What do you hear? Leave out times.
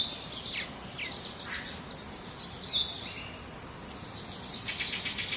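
Songbirds singing.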